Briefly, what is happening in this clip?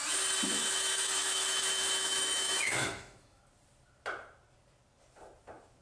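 Yellow cordless drill driving screws into a wooden frame in three runs.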